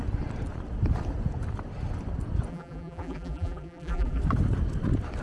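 Footsteps on a concrete sidewalk, a run of faint irregular taps over a low rumble.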